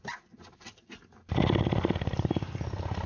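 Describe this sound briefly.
Small terrier-type dog giving short, scattered yaps as it lunges at car-wash spray on the windscreen.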